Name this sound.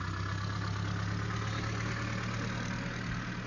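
vehicle engine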